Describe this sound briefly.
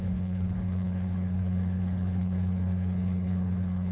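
Beaver RX 550 ultralight's engine and pusher propeller running steadily in level cruise flight, a constant low drone that holds its pitch throughout.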